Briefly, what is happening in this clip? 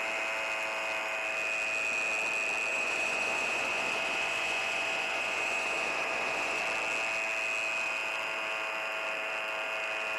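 Powered paraglider's motor and propeller running steadily in flight: a loud, even, high-pitched buzz that eases slightly a few times.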